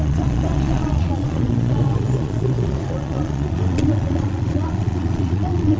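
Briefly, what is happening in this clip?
Motorcycle engine of a tricycle heard from inside its sidecar while riding, a steady low drone with road noise, with indistinct voices over it.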